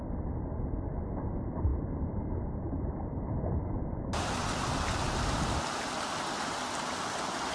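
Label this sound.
stream water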